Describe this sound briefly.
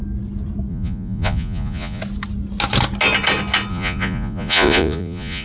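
Hand ratchet clicking in quick strokes as it loosens a tie rod end nut.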